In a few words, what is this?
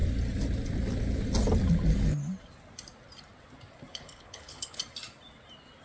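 vulture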